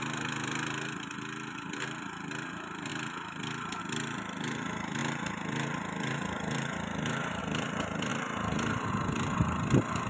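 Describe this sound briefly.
Walk-behind rotary power tiller with a small petrol engine running under load while its rotary tines churn dry, stubbly soil.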